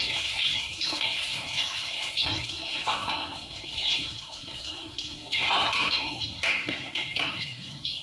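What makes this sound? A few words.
deep frying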